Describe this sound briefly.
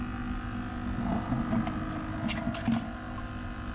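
Aerator pump of a live-bait bucket humming steadily while its air hose bubbles into the water.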